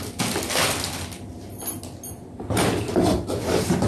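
Rummaging in a cardboard box: cardboard and plastic-wrapped toys rustling and scraping as they are moved, with a sharp knock about three seconds in.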